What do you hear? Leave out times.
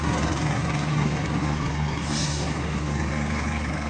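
Diesel-hauled passenger train rolling past: steady wheel-and-rail noise from the cars over a deep, even engine hum, slowly fading as it moves away.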